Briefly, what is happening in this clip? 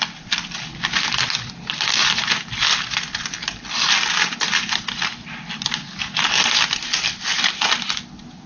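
Clear plastic packaging bag crinkling in irregular bursts with short pauses, as a hand rummages inside it for small acrylic snowflake shapes.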